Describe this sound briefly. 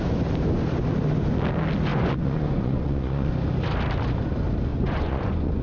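Suzuki RM-Z450 dirt bike's four-stroke single-cylinder engine running under riding load.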